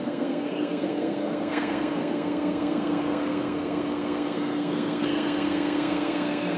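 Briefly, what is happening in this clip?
ATC CNC wood router running, its spindle whining steadily as the cutter carves lettering into a wooden board.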